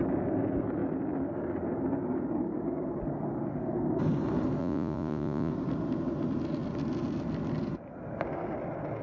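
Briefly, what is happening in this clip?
Jet airliner cabin noise at cruise: a loud, steady rush of engine and airflow.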